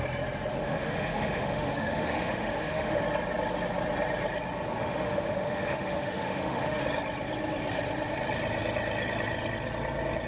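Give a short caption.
Engine of a passenger tour boat running steadily close by at the ferry pier, a continuous mechanical hum.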